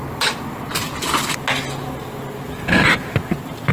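A spoon clicking and scraping against a ceramic bowl and mussel shells while sauce is spooned onto the mussels: a few light, sharp clicks and one short scrape about three seconds in.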